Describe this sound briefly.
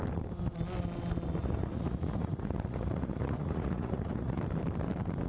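DJI Phantom quadcopter's motors and propellers buzzing steadily, heard close up from the camera on board, the pitch wavering as the drone flies.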